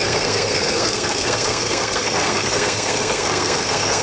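Choppi electric mini chopper running steadily with its garlic-peeler attachment fitted, the motor held on while garlic cloves tumble in the plastic bowl to strip off their skins.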